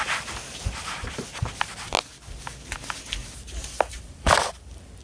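Handling noise: scattered small clicks and taps, with a sharp click a little over one and a half seconds in and a louder knock near the end.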